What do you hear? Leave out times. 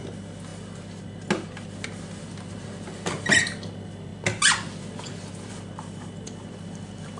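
A cloth being rubbed over the plastic body of a capsule coffee machine while it is wiped clean, giving scattered short squeaks and light knocks.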